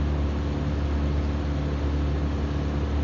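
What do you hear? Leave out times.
Heavy work machinery's engine running steadily at one speed, an even low drone that does not change.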